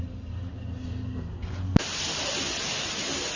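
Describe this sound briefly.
A pressure washer wand spraying a high-pressure water jet against painted wooden siding.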